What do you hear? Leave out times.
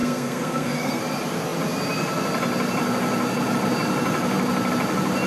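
Mori Seiki SL-65 CNC lathe running under power: a steady machine hum with several steady tones.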